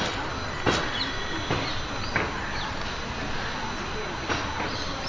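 Outdoor ambience of steady, distant road traffic rumble, with a few short clicks scattered through it.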